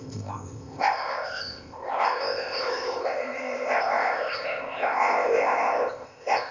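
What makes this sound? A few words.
dog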